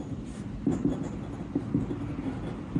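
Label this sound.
dip pen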